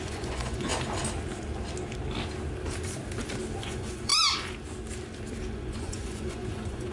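A Shih Tzu puppy biting a squeaky toy ball: one loud, warbling squeak about four seconds in, lasting under half a second. A few faint scuffles of puppies moving about are heard around it.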